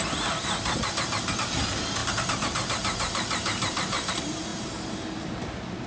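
Drift car's engine being started: rapid, rhythmic starter cranking for about four seconds that then stops.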